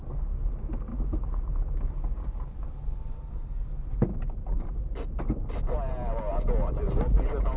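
Low, steady rumble of a car's engine and tyres moving slowly over rough unpaved ground, heard from inside the cabin. A few sharp knocks come around four to six seconds in.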